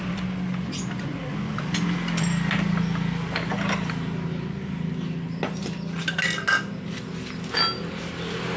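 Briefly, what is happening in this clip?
Metal clutch parts and hand tools clinking and clanking as a motorcycle engine's clutch assembly is taken off.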